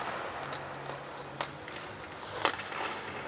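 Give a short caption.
Goalie's hockey stick striking a puck on ice.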